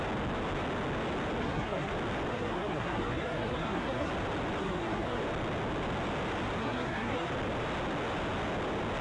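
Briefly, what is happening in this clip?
Steady, loud rush of wind on the microphone of a camera riding on a mountain bike descending a gravel road, mixed with the tyres rolling over the loose surface.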